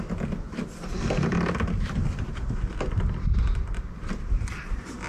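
Hands working a chrome window trim strip loose along the top of a car door: scattered small plastic-and-metal clicks and rustles, with one louder knock about three and a half seconds in.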